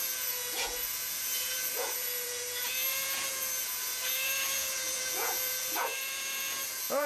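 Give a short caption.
Dremel rotary tool with a diamond grinding stone sharpening a chainsaw chain: a steady high whine that dips slightly under load.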